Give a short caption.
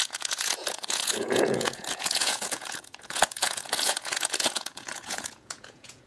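Foil wrapper of a Panini NASCAR trading-card pack crinkling and tearing as it is ripped open by hand.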